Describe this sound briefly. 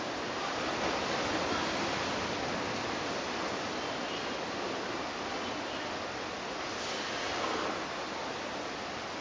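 Steady rush of moving water in an orca pool, with a few brief louder swells.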